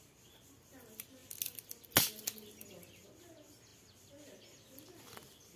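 Small kindling twigs crackling and snapping, a quick cluster of sharp snaps about a second to two and a half seconds in, with one loud crack just after two seconds.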